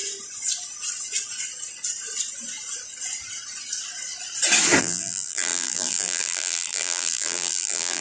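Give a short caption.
Hands swishing shredded potato in a pot of water.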